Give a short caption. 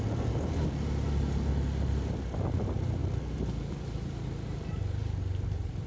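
Motor vehicle engine running while moving.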